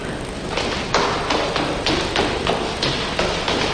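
A run of sharp taps or knocks, about three a second, starting about a second in and running on unevenly.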